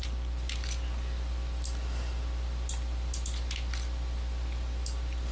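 Scattered sharp clicks of computer keyboard keys and mouse buttons, irregularly spaced, over a steady low electrical hum.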